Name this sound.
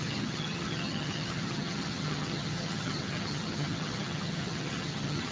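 ambient noise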